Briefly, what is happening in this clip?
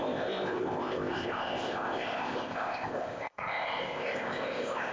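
Many people talking at once in a school gymnasium, a steady babble of spectators' and players' voices with no single voice standing out.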